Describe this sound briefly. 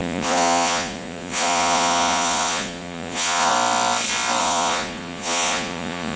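AC TIG welding arc on aluminum buzzing in short stretches.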